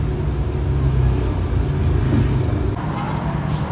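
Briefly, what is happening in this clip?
Steady low rumble of a car rolling slowly along a street, heard from inside the cabin.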